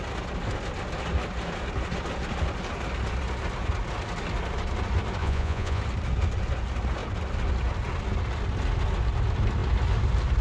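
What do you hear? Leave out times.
Heavy rain falling on a moving car's windshield and body, over the low rumble of the car and its tyres on the wet road.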